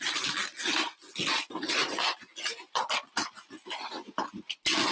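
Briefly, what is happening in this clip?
Latex modelling balloons squeaking and rubbing against each other in irregular bursts as they are twisted and pressed into shape.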